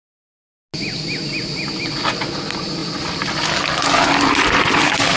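Sound begins about half a second in with a bird giving five quick repeated chirps. A mountain bike then comes down a dirt trail, its tyres crunching over earth and stones with scattered sharp clicks, growing louder as it nears.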